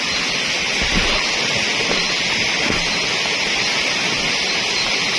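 Steady high-pitched hiss of tropical forest ambience, with a faint thin whine held near the top of it.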